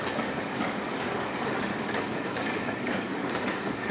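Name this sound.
steam train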